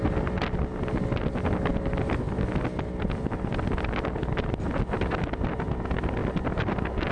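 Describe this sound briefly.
Motor of a small fishing boat running steadily at speed, with wind buffeting the microphone and water rushing past.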